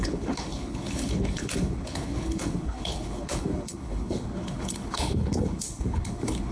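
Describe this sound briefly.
Thick slime squeezed, pressed and worked by hand, giving wet squishing with many small sharp clicks and pops.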